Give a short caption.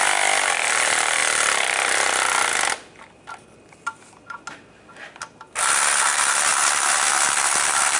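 Cordless electric ratchet running in three long spells, driving bolts down through a socket and extension. Between the spells there are short clicks and knocks as the socket is moved to the next bolt.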